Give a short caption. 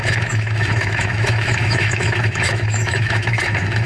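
Engine of a caged off-road race vehicle running steadily, heard from inside the cockpit as a constant low drone, with frequent rattles and knocks from the chassis over rough ground.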